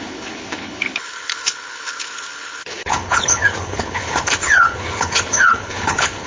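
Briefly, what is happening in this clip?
Trigger spray bottle clicking as it squirts soapy water over cooling-system joints.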